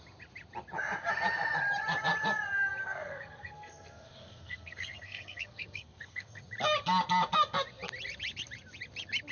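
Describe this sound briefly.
Newly hatched goslings peeping rapidly and continuously, with louder goose honking calls breaking in several times.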